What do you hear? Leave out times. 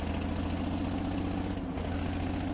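1959 Kenworth truck's engine running just after a cold start in freezing weather.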